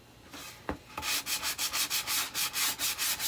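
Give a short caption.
Sanding block rubbed back and forth over the edge of a chalk-painted wooden egg cutout, distressing the paint.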